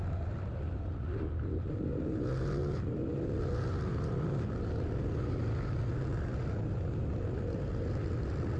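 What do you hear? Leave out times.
A car driving on a road.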